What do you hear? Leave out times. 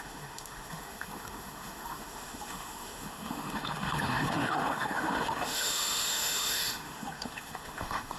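Scuba diver breathing through a regulator underwater.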